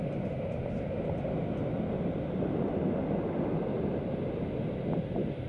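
Small forest waterfall: water falling and rushing, a steady, dense noise heavy in the low end.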